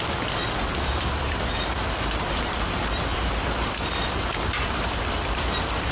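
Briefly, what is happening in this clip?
Night-time outdoor ambience: insects keep up a steady high trill, and a wood fire crackles with scattered sharp clicks.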